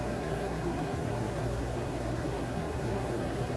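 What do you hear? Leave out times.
Steady machine hum with several held tones over a low rumble.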